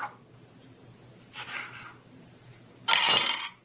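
Bench scraper cutting through bread dough on the countertop: quiet handling at first, then one loud scrape lasting about half a second near the end.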